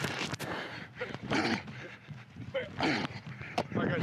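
Several short wordless shouts from football players, each falling in pitch, mixed with a few sharp smacks.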